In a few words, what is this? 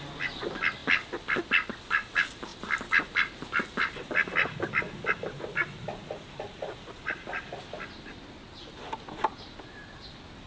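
duck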